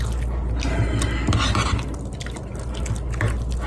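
Metal spoon stirring a thick mix of sour cream, mayonnaise and shredded cheese in a bowl: wet squelching and scraping, with a few sharp clicks of the spoon against the bowl, the loudest near the end.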